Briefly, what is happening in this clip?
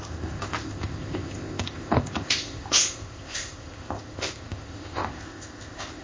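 Mouth sounds of a person picking food from between her teeth: scattered small clicks and smacks.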